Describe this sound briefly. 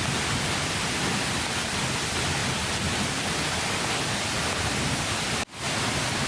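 A waterfall's steady rushing, an even wash of water noise.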